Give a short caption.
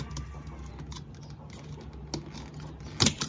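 Plastic and metal parts of a cassette deck mechanism being handled: scattered clicks and rattles.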